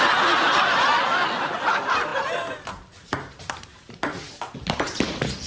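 Studio audience laughing for the first two and a half seconds, then a ping-pong ball being hit back and forth: a string of sharp clicks of ball on paddle and table.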